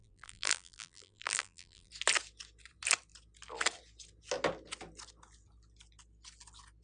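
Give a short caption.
Short crunchy crackles and clicks, spaced out with quiet gaps.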